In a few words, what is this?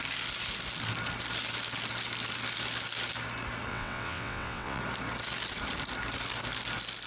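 plastic wrap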